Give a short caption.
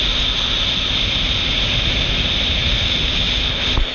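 Yamaha jet ski (personal watercraft) engine running at speed with a steady drone.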